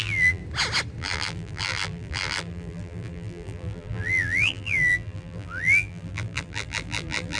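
Indian ringneck (rose-ringed) parakeets calling: a swooping call at the start, four short harsh squawks about half a second apart, then whistled notes that swoop up and down. Near the end comes a fast ticking chatter of about seven clicks a second.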